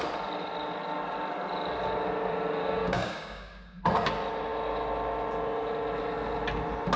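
LIMA PE-1 pipe expander running twice, about three seconds each time, as it expands the end of a metal downpipe on its mandrel. Each run starts with a sharp click and holds a steady machine hum with several fixed tones.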